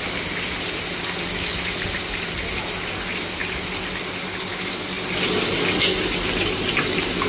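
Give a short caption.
Shrimp cakes deep-frying in a wok of hot oil: a steady sizzle.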